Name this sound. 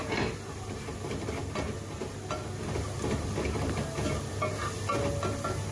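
frying food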